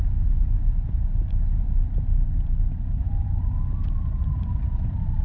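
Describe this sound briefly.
Steady low rumble of a Mitsubishi Pajero on the move.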